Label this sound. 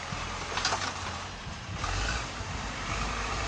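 backhoe engine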